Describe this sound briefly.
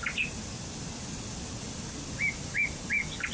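Steady rush of a small waterfall cascading over rocks in a stream.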